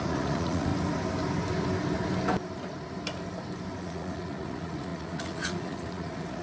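Marinated mutton pieces frying in hot oil in an aluminium kadai: a dense sizzle that drops off sharply about two seconds in, then a quieter steady sizzle with a few clinks of a metal spatula against the pan.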